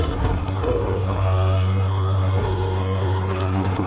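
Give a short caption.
John Deere 675B skid steer's diesel engine running steadily under load, with scattered cracks and crunches over the drone.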